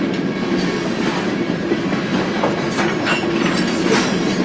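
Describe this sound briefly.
Freight cars of a passing BNSF manifest train rolling by, wheels clicking over the rail joints, with a steady high-pitched ring from the wheels.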